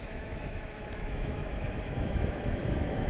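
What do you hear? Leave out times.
London Northwestern electric multiple unit running through the station, with a faint whine that falls slowly in pitch. Heavy low wind rumble on the microphone underlies it throughout.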